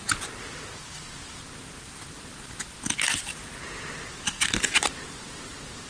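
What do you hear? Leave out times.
Football trading cards being handled: faint, sharp clicks and flicks as cards are picked up and tapped against each other.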